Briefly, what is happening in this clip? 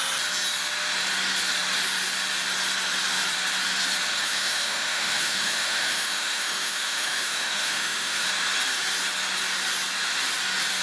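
Angle grinder with a sanding disc running steadily under load as it sands down a wooden knife handle.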